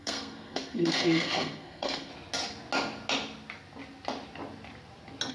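A slotted metal spatula scraping and clinking against a metal kadhai while stirring chopped cashews frying in ghee. It gives a string of sharp clinks and short scrapes, with a longer scrape about half a second in.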